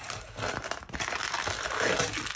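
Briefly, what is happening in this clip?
A dried slime film being peeled off plastic and ceramic dishes, a crackly ripping and crinkling as the film lifts away from the surface. It comes in several separate bursts with short quiet gaps between them.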